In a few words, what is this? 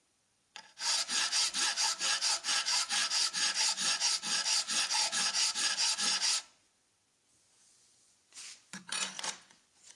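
file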